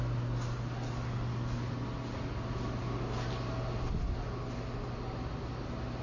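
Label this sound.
vehicle engine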